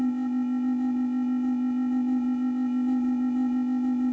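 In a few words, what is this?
electric organ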